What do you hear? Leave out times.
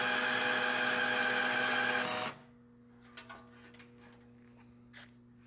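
Makita cordless drill turning the cutter rollers of a CWS-3 copper wire stripper.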